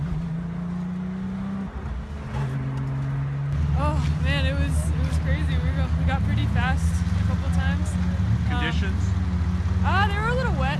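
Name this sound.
car engine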